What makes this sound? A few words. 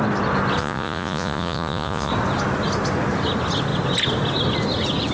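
woodpecker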